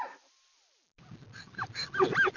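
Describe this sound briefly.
Zebra barking calls.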